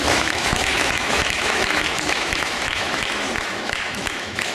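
Audience applauding, many hands clapping together, thinning to scattered single claps near the end.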